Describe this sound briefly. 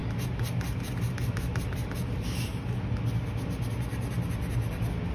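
Coloured pencil scratching across watercolour-painted paper in quick, continuous back-and-forth shading strokes, with a few louder, sharper strokes here and there. A steady low hum sits underneath.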